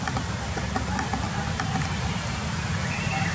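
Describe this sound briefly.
Steady low outdoor rumble.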